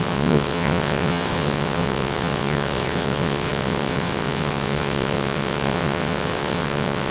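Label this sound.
bees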